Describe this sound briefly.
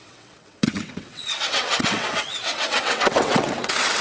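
Wolff Planet Explosion, a 101-shot firework cake, firing: a rapid string of launch reports and bursts, with long stretches of dense crackling.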